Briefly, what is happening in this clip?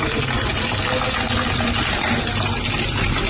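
Breaded turkey rolls frying in a pan of hot oil: a steady sizzle with many small crackles.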